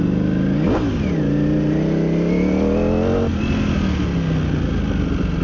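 Ducati Panigale V4S's 1103 cc V4 engine heard from on the bike while riding. Its note climbs steadily under throttle, with a quick sharp rev spike a little over half a second in. It drops suddenly about three and a half seconds in and settles into a steady lower note.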